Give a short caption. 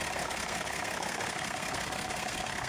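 BMW X5 E53's 3.0-litre straight-six diesel engine idling steadily with an even, rapid pulsing.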